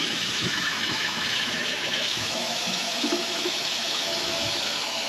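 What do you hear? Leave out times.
Kitchen faucet running water into a sink whose drain line is clogged with grease.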